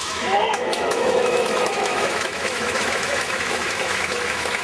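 Audience in a large hall applauding a scored point in a kendo match, with some voices calling out under the clapping.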